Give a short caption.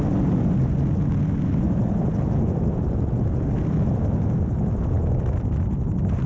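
Magni gyroplane's engine and pusher propeller running steadily in flight, a constant loud drone heard from the cockpit.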